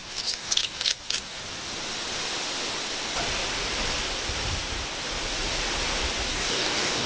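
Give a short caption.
Steady rushing water of a waterfall and creek, shifting in tone a few times.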